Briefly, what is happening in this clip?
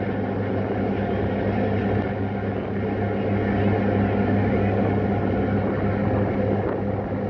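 Passenger ferry under way: a steady engine drone with a low hum, mixed with rushing wind and water noise on the open deck.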